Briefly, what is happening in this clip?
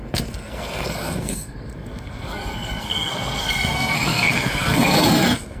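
RC rock crawler's Fusion 1800 brushless motor whining in several bursts of throttle as it climbs a steep rock face, the pitch rising and falling with each push, with a few sharp knocks from the crawler against the rock.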